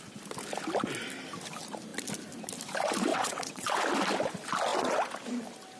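Nylon cast net and freshly caught carp being handled on wet mud: light crackling and rustling, then three short, louder slapping, rustling bursts about two and a half, three and a half and four and a half seconds in.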